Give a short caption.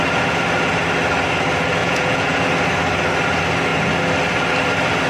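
Steady machine hum and hiss with several faint unchanging tones, like a fan or running motor.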